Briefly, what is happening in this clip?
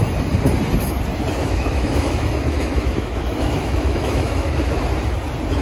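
Freight train of autorack cars rolling past at about 30 mph: a steady rumble of steel wheels on rail, with faint scattered clicks.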